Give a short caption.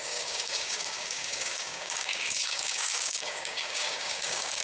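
Scratchy strokes of a drawing or painting tool rubbing across the paper or canvas surface, coming in irregular bursts of varying length.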